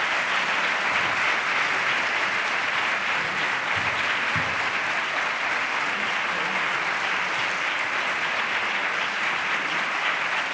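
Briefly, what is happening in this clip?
Audience applauding.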